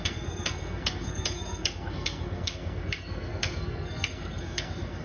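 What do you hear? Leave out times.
A steady low mechanical hum.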